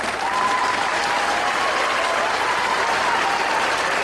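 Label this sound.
applause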